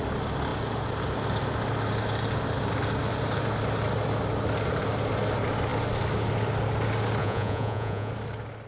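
Jungheinrich TFG 425s forklift's LPG engine running steadily with a low hum as the duplex mast lowers the forks. The sound fades out in the last second.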